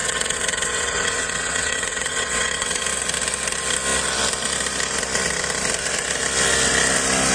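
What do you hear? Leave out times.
A HIGHPER DBK01 children's pull-start pocket dirt bike.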